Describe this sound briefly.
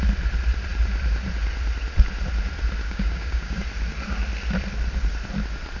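Wind buffeting the microphone of a camera riding along a road: a constant gusty low rumble, with a faint steady whine underneath.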